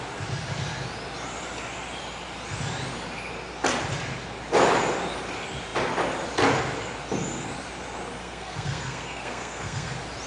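Electric motors of 1/10-scale touring cars with 17.5-turn brushless motors racing on a carpet track: high whines that rise and fall as the cars accelerate and brake past. About three and a half to seven and a half seconds in come several sudden loud noises that fade quickly.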